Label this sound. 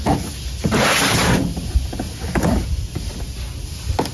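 packing tape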